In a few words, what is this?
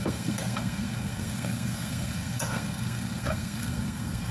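stir-frying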